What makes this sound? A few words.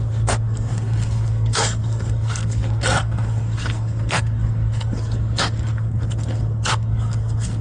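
knocks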